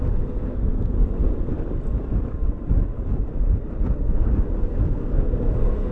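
Yamaha XMAX 300 scooter riding at road speed: steady wind rush on the microphone over its single-cylinder engine running evenly.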